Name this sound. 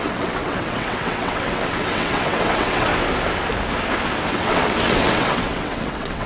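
ocean waves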